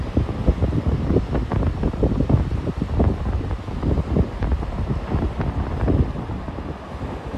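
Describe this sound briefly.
Wind buffeting the microphone in irregular gusts, with ocean surf breaking and washing up the beach underneath.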